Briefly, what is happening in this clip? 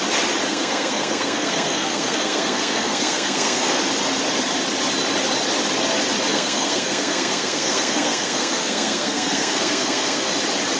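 Industrial paper printing/converting machine running steadily.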